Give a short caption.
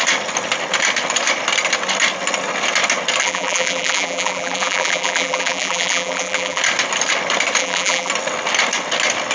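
Battery-powered toy fishing game running, its turning board and gears giving a steady, rapid clicking rattle.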